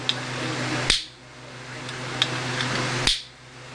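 Potato-gun sparker made from a grill lighter's piezo igniter being fired twice: two sharp snapping clicks about two seconds apart, each a spark jumping the electrode gap. Fainter clicks come shortly before each snap.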